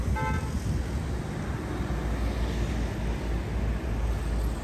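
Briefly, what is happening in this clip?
Roadside traffic: a steady low rumble of passing cars.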